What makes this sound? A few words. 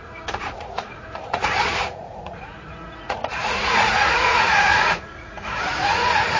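RC car motor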